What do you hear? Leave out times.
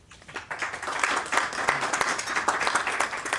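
Audience applauding.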